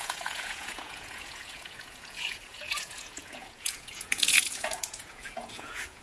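Spring water poured from a metal ladle into a plastic bottle, trickling and splashing, loudest about four seconds in.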